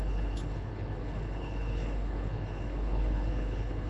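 Steady low background rumble, with a faint click about half a second in.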